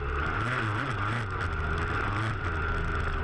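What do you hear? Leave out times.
Dirt bike engine revving up and dropping back again and again as the bike is ridden hard over a rough stubble-field track, heard close up from a camera on the rear fender.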